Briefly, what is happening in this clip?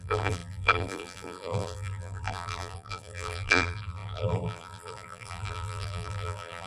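Kitchen utensils clinking and knocking irregularly against cookware.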